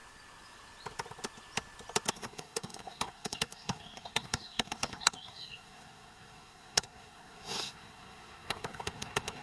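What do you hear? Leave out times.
Typing on a laptop keyboard: quick, irregular key clicks in bursts with short pauses.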